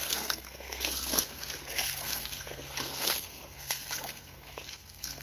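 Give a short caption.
Feet wading through a shallow river, splashing and sloshing water with irregular steps, over a faint steady low hum.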